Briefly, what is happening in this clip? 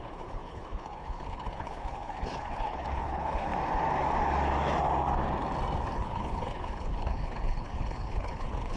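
Steady wind and tyre noise from a bicycle ride, heard through a rider-mounted action camera.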